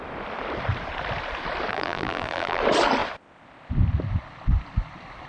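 River water rushing steadily, swelling briefly about three seconds in, then cutting off abruptly to a fainter hiss broken by a few dull low thumps.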